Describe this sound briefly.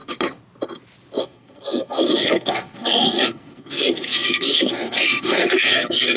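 Small metal part rubbed back and forth on a flat metal plate by hand, a run of quick scraping strokes.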